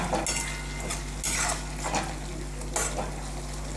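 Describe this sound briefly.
Spatula stirring and scraping a tomato and ground-spice masala frying in oil in a metal kadai, with a light sizzle: the bhuna stage of frying the spice paste.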